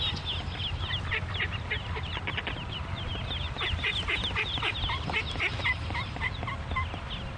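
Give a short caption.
Mallard ducklings peeping.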